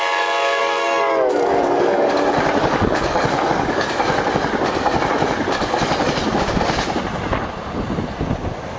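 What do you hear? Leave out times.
SEPTA electric locomotive's multi-tone air horn sounding three blasts as the train approaches.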